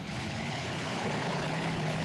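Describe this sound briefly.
Several demolition-derby pickup truck engines revving hard together.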